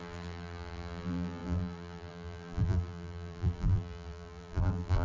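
Typing on a computer keyboard: a few separate keystrokes in the second half, some close together, over a steady faint hum.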